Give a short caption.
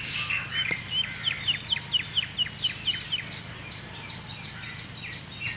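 Several small birds chirping and trilling in quick, overlapping calls over a steady high-pitched drone.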